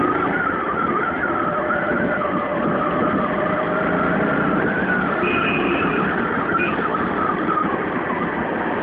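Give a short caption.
Motorcycle engine running on the move over steady road noise.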